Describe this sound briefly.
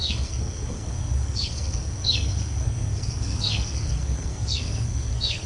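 A bird chirping repeatedly.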